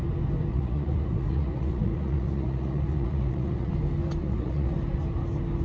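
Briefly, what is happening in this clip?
Cabin noise inside an Airbus A319: a steady low drone from the aircraft's engines and air systems, with a constant hum running through it.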